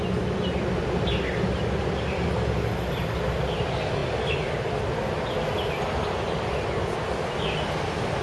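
A motor scooter engine idles with a steady low hum, and birds chirp in short falling notes over it.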